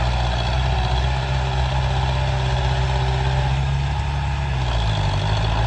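Small crawler bulldozer's diesel engine running steadily at close range, with a deep, even note that dips and shifts briefly about five seconds in.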